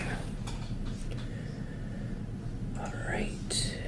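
A person's voice speaking very softly, close to a whisper, over a low steady room hum, with a short rising sound and a brief hiss near the end.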